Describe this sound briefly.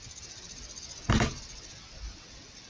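A handful of short, sharp clicks and knocks at uneven intervals over faint room tone.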